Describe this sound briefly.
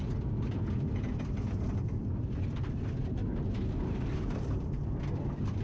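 Subaru WRX rally car's turbocharged flat-four engine running hard at stage speed, heard inside the stripped cabin, with gravel rattling and pinging against the underbody.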